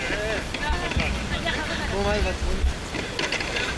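Untranscribed voices of people in the group talking and calling out, some high-pitched, with low bumps of wind or handling on the camera microphone.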